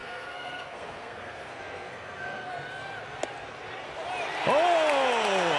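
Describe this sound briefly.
Ballpark crowd murmur.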